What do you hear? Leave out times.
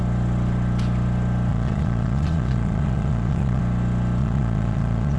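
A generator running at a steady speed, giving a constant hum with no change in pitch.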